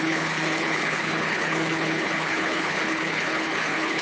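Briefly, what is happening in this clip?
Electric mixer grinder (mixie) running steadily with a motor hum, grinding cat food.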